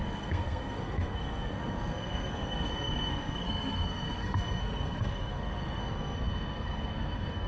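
A rail vehicle running past: a steady low rumble under a high steady whine, with two pairs of sharp clacks, the first pair about half a second in and the second about halfway through.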